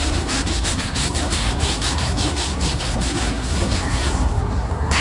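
Cloth rag rubbed in quick back-and-forth strokes over new drum brake shoes, wiping them down with brake cleaner. The strokes thin out near the end.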